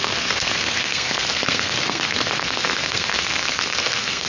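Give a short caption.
Steady rain falling on a wet road and foliage, a continuous hiss dotted with many small drop clicks.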